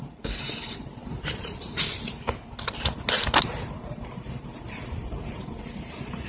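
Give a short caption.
Sheets of paper being handled and rustled in short scattered bursts.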